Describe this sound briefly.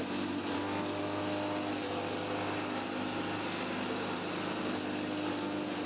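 Electric-motor-driven feed grinder running steadily under load while grinding organic waste into mash: a constant machine hum with a dense grinding noise over it.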